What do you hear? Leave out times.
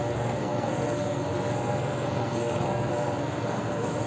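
Steady mechanical hum of a running motor, with faint steady tones in it.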